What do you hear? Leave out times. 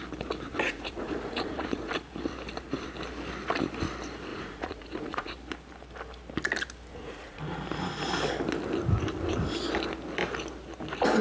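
Close-miked chewing and mouth sounds of someone eating rice and hamburger patty, with many small wet clicks.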